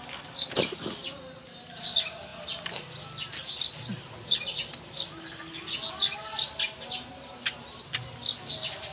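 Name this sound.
bird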